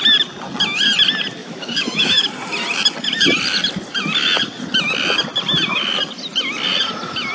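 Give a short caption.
A flock of wetland birds calling.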